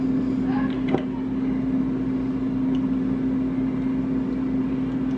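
Steady hum of a running kitchen appliance, an even drone with one clear pitch, with a faint click about a second in.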